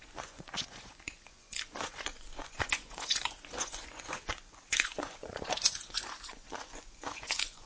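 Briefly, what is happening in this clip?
Close-miked biting and chewing of soft dumplings dipped in chili sauce: a dense run of wet mouth clicks and smacks.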